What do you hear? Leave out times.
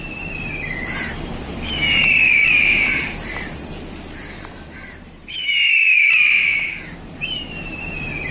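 A bird calling harshly over and over.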